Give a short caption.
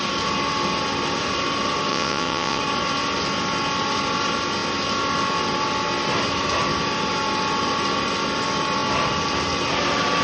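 A DIY CNC milling machine's spindle cutting a metal part on its rotary fourth axis under flood coolant: a steady whine over a constant hiss of spraying coolant.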